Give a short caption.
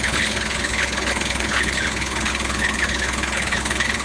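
Down-the-hole air hammer of a well-drilling rig pounding through iron stone about 60 feet down. It makes a steady, loud racket of rapid blows, with compressed air and water blasting out of the casing and the rig's engine running underneath.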